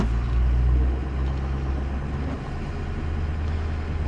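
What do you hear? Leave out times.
Inside a moving vehicle's cab: steady low engine and road rumble with an even hiss over it.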